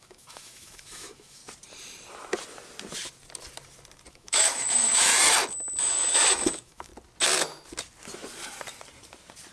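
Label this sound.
cordless drill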